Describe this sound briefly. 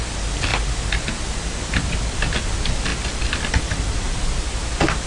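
Computer keyboard typing: a run of light, irregular keystrokes as a terminal command is typed.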